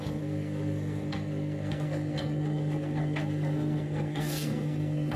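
Front-loading washing machine tumbling its load late in the main wash: the drum motor hums steadily while wet laundry and water slosh and slap inside the drum, with a few sharper splashes.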